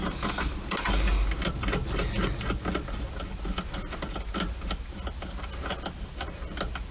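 Irregular small metallic clicks and taps from pliers working at a golf cart's accelerator pedal linkage while the broken throttle cable is freed, the loudest about half a second in.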